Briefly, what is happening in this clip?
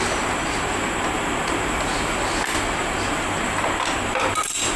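Scattered small clicks and knocks of hard plastic as a 1:14-scale RC concrete mixer truck is handled and worked on with a small screwdriver.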